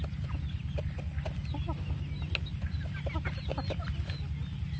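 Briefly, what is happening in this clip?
A flock of chickens clucking while they forage.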